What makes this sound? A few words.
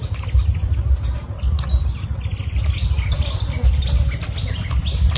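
birds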